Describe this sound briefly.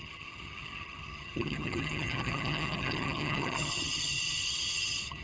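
Underwater, a scuba diver breathes out through the regulator.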